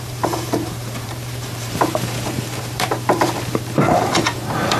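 Small scattered clicks and rattles of plastic parts and wiring as the CD player's black plastic loader mechanism is handled, with a sharper click about three seconds in and a run of clicks near the end. A faint steady low hum runs underneath.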